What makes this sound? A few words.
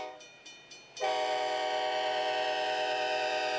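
train horn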